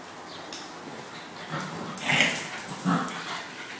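Puppy and adult spaniel play-wrestling, with three short, high dog cries about two to three seconds in; the middle one is the loudest.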